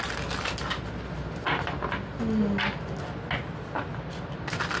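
Tarot cards handled on a table: a handful of scattered sharp clicks and snaps, the loudest about one and a half seconds in and a small cluster near the end, with a short hummed voice sound midway.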